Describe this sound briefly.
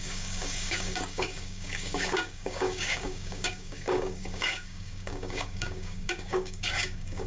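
Chopped tomato and onion sizzling in hot oil in a metal pot while a perforated steel ladle stirs and scrapes against the pan, sautéing the tomato down.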